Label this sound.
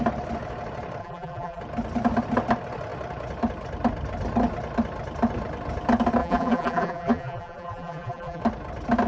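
diesel engine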